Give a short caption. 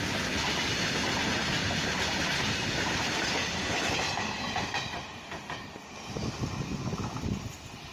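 Freight train of covered wagons rolling past close by, the wheels clattering steadily over the rails.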